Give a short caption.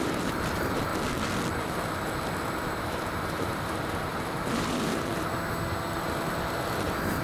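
Bixler 2 RC plane's electric motor and pusher propeller running steadily in flight, a constant whine with rushing air noise and a few brief crackles.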